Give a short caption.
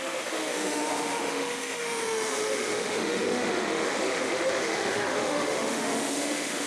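Modified race car engines running laps together, several overlapping engine notes rising and falling in pitch as the cars accelerate and pass.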